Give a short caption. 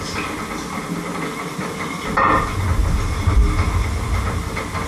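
Kitchen handling noise.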